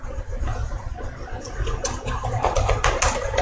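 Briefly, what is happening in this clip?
Typing on a computer keyboard: irregular keystroke clicks, some in quick runs, over a steady low hum.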